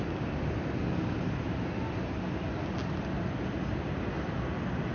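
Steady low rumble of distant city traffic, with a couple of faint clicks.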